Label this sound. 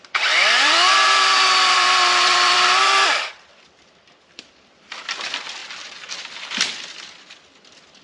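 chainsaw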